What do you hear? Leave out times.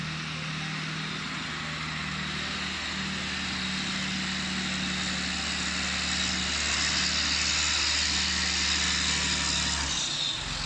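John Deere 8120 tractor's six-cylinder diesel engine running steadily as the tractor manoeuvres.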